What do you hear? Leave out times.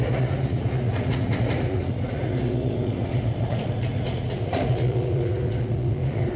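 Mag-fed paintball markers firing rapid strings of shots.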